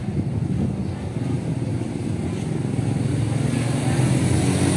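Motorcycle engine running in the street, growing louder from about three seconds in as it approaches.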